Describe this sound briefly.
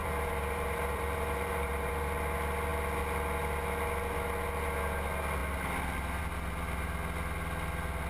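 Ultralight trike's engine and propeller droning steadily in flight, with a heavy rumble of wind over the wing-mounted camera.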